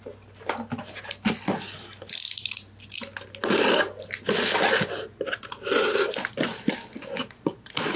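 A box cutter slicing through clear packing tape on a cardboard box, heard as a run of short scraping and tearing bursts, with the cardboard knocking and rubbing as it is handled.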